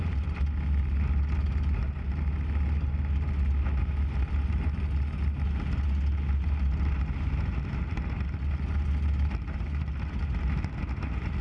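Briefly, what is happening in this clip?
Onboard sound of a 600 Mini Cup race car at racing speed: its 600cc motorcycle engine running steadily under a strong low rumble.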